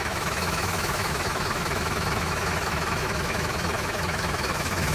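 Tanker truck's engine running steadily as the truck rolls slowly.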